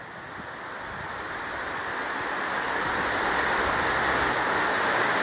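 Rushing of a multi-tiered waterfall pouring down a sloping rock face, a steady dense noise that grows steadily louder.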